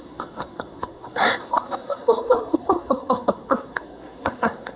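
A person laughing in a quick run of short giggles, about five a second, then two more short laughs near the end.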